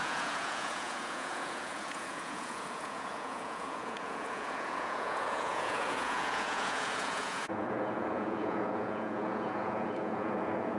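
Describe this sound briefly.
Road vehicles passing, a rushing noise that swells and fades several times.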